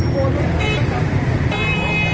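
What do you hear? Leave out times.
Busy street ambience: a steady low traffic rumble under indistinct voices of people talking.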